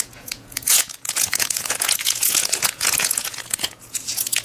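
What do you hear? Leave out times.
Magic: The Gathering booster pack's foil wrapper crinkling and being torn open by hand: a run of irregular sharp crackles.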